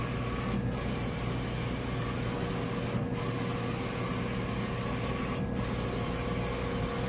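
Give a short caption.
Roland Soljet Pro III XC-540 wide-format inkjet printer/cutter printing, its print-head carriage sweeping back and forth.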